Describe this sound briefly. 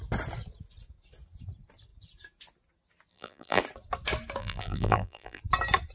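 Old timber and earthen wall debris being knocked loose and dropped during hand demolition: several bouts of clattering and crashing, with lighter knocking between.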